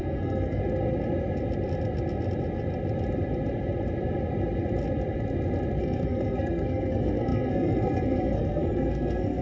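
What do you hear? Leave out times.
Airliner cabin noise beside the wing on landing: steady jet-engine rumble with several fan whine tones.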